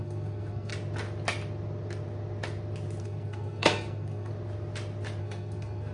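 Tarot cards shuffled by hand: light scattered flicks of the cards, with one louder knock about three and a half seconds in as the deck is tapped down on the table. A steady low hum runs underneath.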